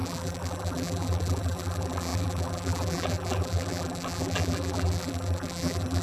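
Komatsu excavator diesel engine running steadily at an even pitch, with a few faint short knocks about halfway through.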